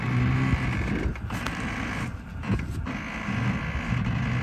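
Porsche Cayenne 4.5 S V8 running at low revs as the SUV crawls slowly over a steep grassy slope, with uneven low creaking.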